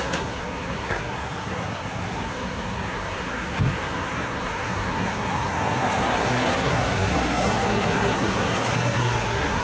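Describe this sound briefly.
Road traffic going by.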